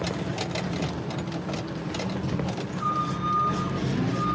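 Farm vehicle's diesel engine running steadily, heard from inside the cab, with a reversing alarm beeping twice from about three seconds in as the vehicle backs up.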